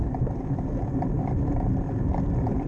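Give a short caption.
Bicycle riding noise on a concrete path.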